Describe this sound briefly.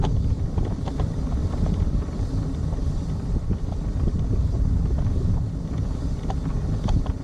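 Honda ST1300 Pan European motorcycle being ridden, its V4 engine running under a steady, heavy low rumble of engine and wind noise on the bike-mounted microphone.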